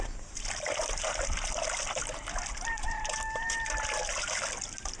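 Chickens clucking, with a rooster crowing once for about a second and a half, a little past the middle. A single sharp click comes just after the start.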